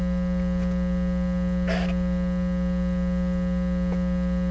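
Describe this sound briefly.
Steady electrical mains hum in the audio feed: one unchanging low buzzing tone with a stack of higher overtones. A few faint short sounds come through under it.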